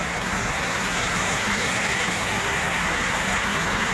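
Steady road-vehicle noise, engine rumble and traffic, growing slightly louder.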